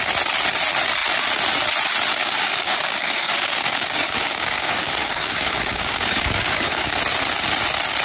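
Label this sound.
firework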